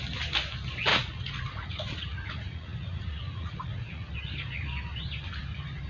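Outdoor ambience of small birds chirping on and off over a steady low rumble, with a couple of sharp clicks about a second in.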